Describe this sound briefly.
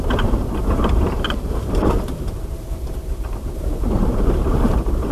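Cabin noise of a 2001 Jeep Wrangler TJ driving slowly over a rough dirt trail: a steady low rumble with scattered knocks and rattles as it rides over the bumps.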